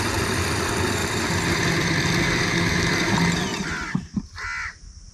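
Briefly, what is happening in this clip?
Electric food processor grinding roasted chickpeas into powder.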